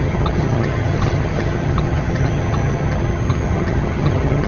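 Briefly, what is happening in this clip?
Car driving on a snow-packed street, heard from inside the cabin.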